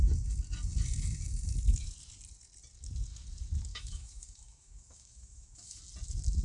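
Burger patties sizzling on a cast-iron grill pan over a wood fire, with a few clicks and scrapes as a metal spatula works the patties. Wind rumbles on the microphone, loudest in the first two seconds and again near the end.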